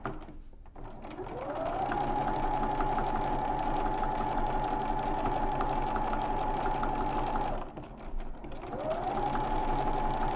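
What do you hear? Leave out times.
Bernina domestic sewing machine stitching at a steady high speed through a quilt sandwich, with rapid ticking of the needle over the motor whine.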